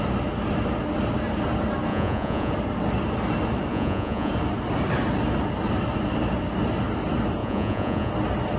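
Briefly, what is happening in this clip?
Factory machinery running steadily: a continuous loud rumble with a faint steady hum and a few faint clanks.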